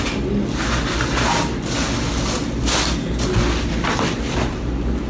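A thin plastic bag rustling and crinkling in short, irregular bursts as it is handled.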